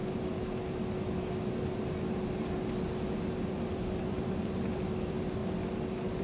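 Airbus A330-200 with Rolls-Royce Trent 700 engines heard from inside the cabin on descent: a steady roar of engine and airflow noise with a constant hum running through it.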